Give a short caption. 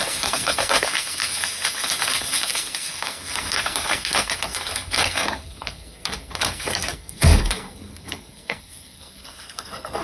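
Soap-soaked sponges squeezed in a tray of foamy cleanser paste, giving scattered wet squelches and pops.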